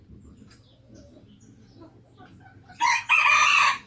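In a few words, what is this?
rooster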